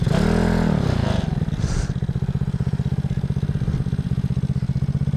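Honda Zoomer scooter engine idling, with one quick throttle blip that rises and falls about half a second in, then settling back to a steady, pulsing idle. The sound cuts off abruptly near the end.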